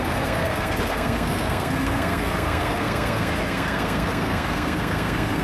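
Engines of several vintage tractors, a white David Brown among them, running at low revs as they drive slowly past one after another: a steady, even rumble.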